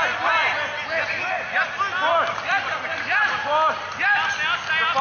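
Several people shouting and calling out at once during rugby play, in short overlapping calls with no clear words.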